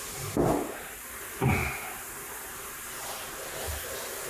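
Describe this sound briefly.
Handling noise: about eight irregular knocks and thumps of objects being moved and set down on a hard surface.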